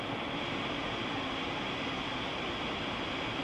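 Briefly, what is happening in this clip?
Automatic car-wash drying blowers running with a steady rush of air, heard from inside the car as the dryer gantry passes over it.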